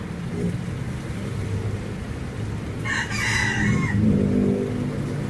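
A rooster crowing once, about a second long, two and a half seconds in, over a low steady hum.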